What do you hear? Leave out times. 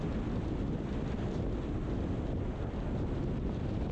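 Steady low rumble of a car on the move: tyre and road noise with the engine underneath, holding even throughout.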